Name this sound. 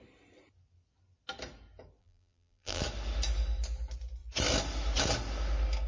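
power drill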